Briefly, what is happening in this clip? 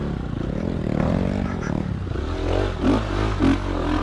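Dirt bike engine revving up and down as the bike is ridden over a rough trail, with rattles and knocks from the bike over the bumps.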